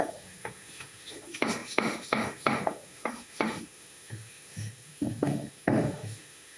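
Fried garlic and cumin being crushed and ground on a flat grinding stone with a hand-held grinding stone (Nepali silauto and lohoro): a run of stone-on-stone knocks and rubs, about two a second, stopping near the end.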